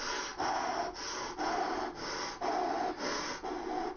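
A man breathing out in short puffs through pursed lips, about two a second in a steady rhythm.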